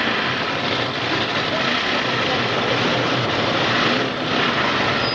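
Demolition derby car engine running hard, heard as a steady rushing noise with faint voices underneath.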